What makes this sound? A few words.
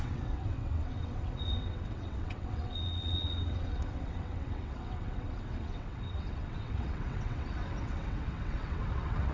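outdoor ambience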